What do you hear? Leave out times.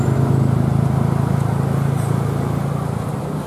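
Diesel engine of a large tour coach pulling uphill past at close range.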